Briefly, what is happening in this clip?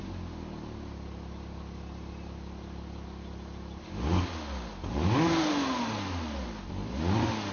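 Porsche Cayman S flat-six engine through its stock exhaust.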